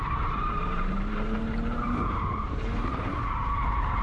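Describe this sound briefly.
BMW E46 drifting: the engine revs up in rising sweeps while the tyres squeal through two long slides.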